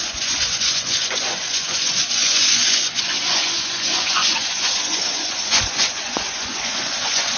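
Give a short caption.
Water spraying from a garden-hose nozzle onto a finned engine cylinder barrel and cylinder head as a steady hiss, rinsing the oil grime off the parts.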